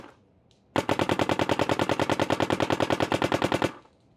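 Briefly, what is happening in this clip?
Planet Eclipse 180R paintball marker firing with its stock barrel, each shot a sharp compressed-air pop. There are four single shots.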